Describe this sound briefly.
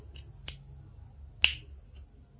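Sharp plastic clicks and snaps as a thin metal pry tool works the clip-fastened plastic frame of a disposable vape apart: about seven separate clicks.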